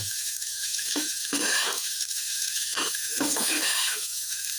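Food sizzling in hot oil in a pan, a steady hiss broken by several knocks and scrapes of a utensil being stirred against it.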